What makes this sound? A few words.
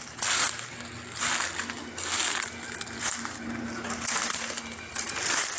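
footsteps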